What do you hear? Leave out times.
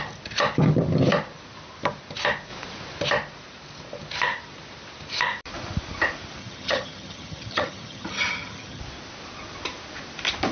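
A cleaver chopping carrots into chunks on a thick wooden chopping block.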